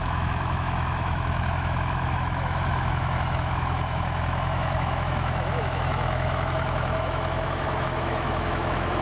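Fordson Super Major tractor's four-cylinder diesel engine running steadily under load as it pulls a mounted plough.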